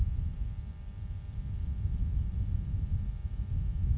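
Low, steady rumble of a Soyuz-2.1b rocket's kerosene-fuelled first-stage engines during the climb, heard from far away.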